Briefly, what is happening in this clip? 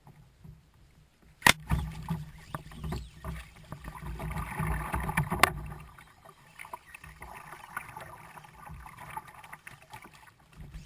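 Water splashing and sloshing around a kayak, coming in uneven swells.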